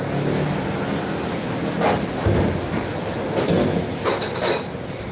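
Coloured pencil scratching on drawing paper in a run of short, faint strokes.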